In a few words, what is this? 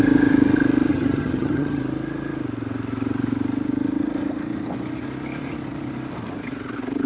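motorcycle engine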